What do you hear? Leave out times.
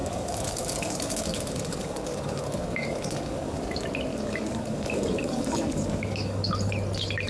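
Water dripping.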